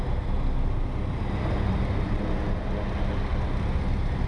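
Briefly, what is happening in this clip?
Single-engine light aircraft's piston engine and propeller running at taxi power.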